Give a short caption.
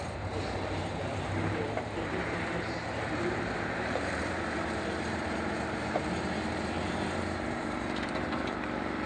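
Off-road trial truck's diesel engine working hard under load as the truck crawls through a steep, muddy section, its pitch rising and falling with the throttle.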